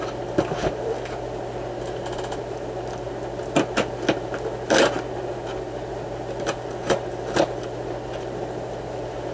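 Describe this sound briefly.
Scissors cutting and scraping along packing tape on a cardboard shipping box.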